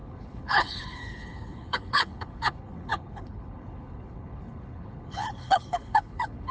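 Golden retriever whining and whimpering: one held high whine, then two runs of short, high, falling squeaks, over the low rumble of a car cabin.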